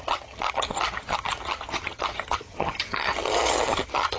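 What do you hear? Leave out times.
Close-miked eating of chili-covered enoki mushrooms.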